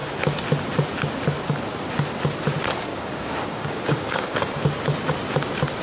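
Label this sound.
paintbrush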